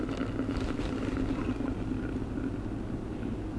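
Sparkling wine (prosecco) poured from the bottle into a glass carafe onto peach juice premix: a faint, steady pour.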